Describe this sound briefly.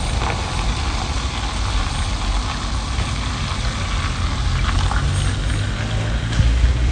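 Cola poured from a can into a stainless-steel beer-can chicken holder: a steady splashing and fizzing of the carbonated drink.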